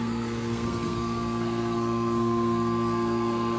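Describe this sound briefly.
Hydraulic power unit of a scrap metal baler running.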